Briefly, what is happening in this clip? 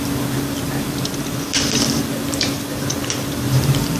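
A person chewing a mouthful of instant noodles, with a few small sharp mouth clicks and smacks.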